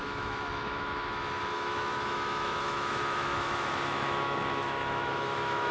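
Speedboat engine running steadily across the lake, heard from a distance, growing slightly louder.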